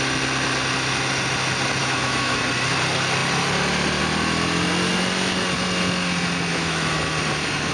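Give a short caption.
Motorcycle engine heard from the rider's seat.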